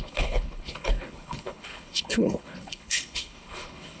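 Small sharp plastic clicks and rustling as a USB cable and LED bulb are handled and plugged in, bunched in the first second with a few more clicks later. A single spoken word comes about halfway through and is the loudest sound.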